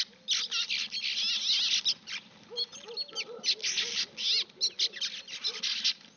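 A flock of small songbirds at a seed feeder chirping and calling constantly, many short, high calls overlapping, with a lower, repeated wavering call in the middle.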